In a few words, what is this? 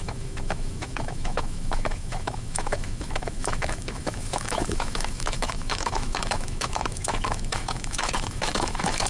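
horse hooves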